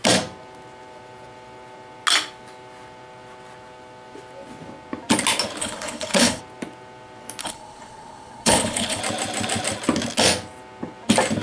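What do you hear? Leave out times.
Sewing machine stitching through fabric in several short runs.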